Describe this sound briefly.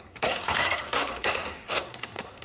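Cardboard box and a clear plastic packaging tray being handled and opened: irregular crinkling rustles and sharp plastic clicks.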